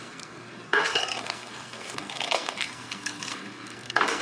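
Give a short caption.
Clattering of iced drinks being assembled: ice and hard dalgona candy pieces knocking against plastic cups, and plastic dome lids being fitted, in a series of sharp clattering bursts.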